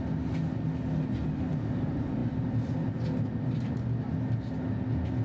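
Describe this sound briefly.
Interior sound of a Roslagsbanan X10p electric multiple unit running, a steady electric motor hum with wheel and rail noise, as the train pulls into a station.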